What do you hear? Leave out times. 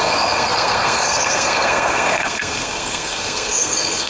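Outdoor garden ambience: small birds chirping and twittering over a steady background hiss.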